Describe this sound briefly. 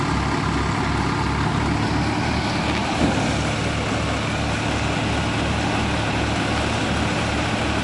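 Tractor engine running steadily under load as it drives a Dasmesh paddy thresher through its PTO, the threshing drum whirring along with it while paddy is fed in. A couple of brief knocks stand out.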